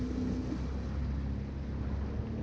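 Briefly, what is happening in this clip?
Jet ski engine running hard as the craft speeds across the water, with the hiss of spray from the hull and wake.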